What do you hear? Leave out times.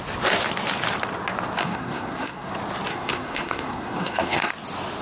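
Irregular clicks and scrapes of small sheet-metal retaining clips being pried off a plastic trim panel with a flathead screwdriver and slid onto another panel by hand.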